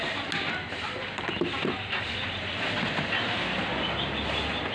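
A few sharp clicks and knocks, one about half a second in and a quick cluster around one and a half seconds in, over a steady background noise.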